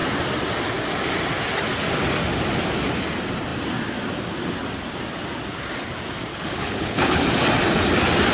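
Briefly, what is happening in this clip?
Sea surf breaking and washing over shoreline rocks.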